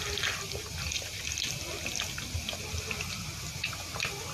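Fingers mixing rice into dal on a steel plate: soft wet squishes and scattered light clicks, with two sharper clicks near the end.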